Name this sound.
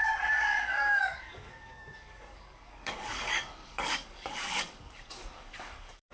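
cleaver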